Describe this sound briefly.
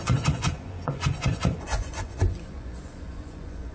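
Chef's knife mincing perilla leaves on an end-grain wooden cutting board: a single chop.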